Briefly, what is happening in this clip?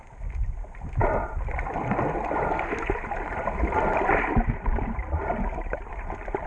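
Muffled sloshing and gurgling of seawater around a camera held just below the surface, with small bubbling crackles and splashes.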